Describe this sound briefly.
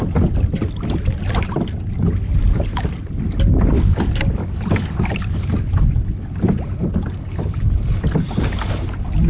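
Small waves slapping and lapping against a fishing kayak's hull in an irregular patter, with wind buffeting the microphone.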